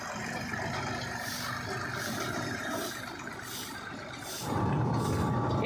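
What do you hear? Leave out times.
Small farm tractor engine running steadily as the tractor drags its rear blade through seed spread over the yard.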